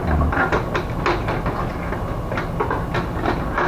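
Plastic clicks and rattles from an HP LaserJet 400 M401dn printer's rear door and panels being unlatched and pulled open by hand, with one sharp clack near the end.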